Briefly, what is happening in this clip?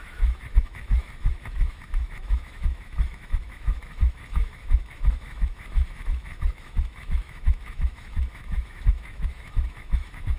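Running strides.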